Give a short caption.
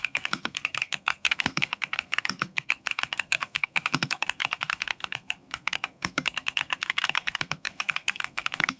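Typing sound test on a Feker LK75 V3 mechanical keyboard with Akko MDA-profile PBT doubleshot keycaps over lubed and filmed Dareu Skye Blue switches, the board tape-modded with plate and case foam.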